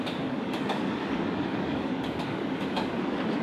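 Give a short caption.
Freight train's container flat wagons rolling past at about 40 km/h: a steady rumble of steel wheels on rail with irregular clicks.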